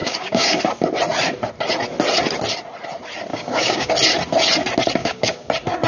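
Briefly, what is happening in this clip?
A slime mixture being stirred in a bowl: a utensil scraping and clicking against the bowl in quick, irregular strokes.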